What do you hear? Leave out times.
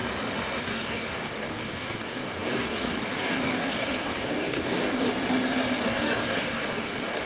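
OSE class 120 electric locomotive hauling a passenger train past at close range.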